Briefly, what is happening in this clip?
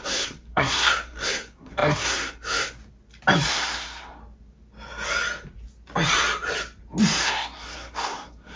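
A man breathing hard and rhythmically through a set of push-ups.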